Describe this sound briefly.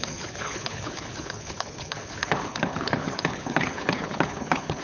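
Single-sided automatic labeling machine running.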